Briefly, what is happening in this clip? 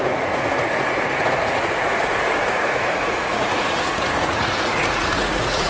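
HO-scale model train, a Roco DB class 110 locomotive with passenger coaches, rolling along metal track.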